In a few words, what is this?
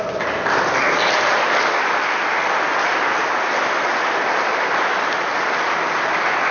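applause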